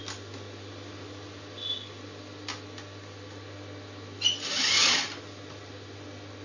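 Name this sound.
sewing machine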